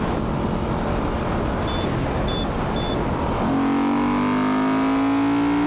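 Wind rushing past at highway speed. From about three and a half seconds in, the 2008 Ducati Hypermotard's air-cooled L-twin engine pulls hard at full throttle, its pitch climbing steadily, and the revs break near the end for an upshift.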